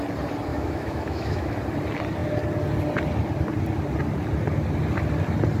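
Wind buffeting the microphone of a hand-held camera: a loud, uneven low rumble, with a few light clicks scattered through it.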